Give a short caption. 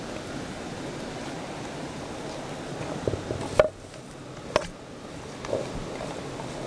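River water rushing steadily.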